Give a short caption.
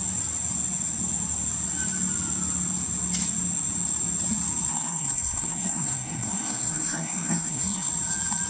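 Steady, unbroken high-pitched insect drone, with a low hum beneath it and a few faint, brief falling chirps scattered through.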